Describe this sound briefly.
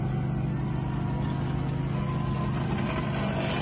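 Engines of asphalt paving machinery running steadily with a low drone.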